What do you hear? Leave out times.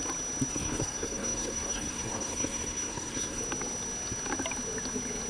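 Underwater ambience from a dolphin pod.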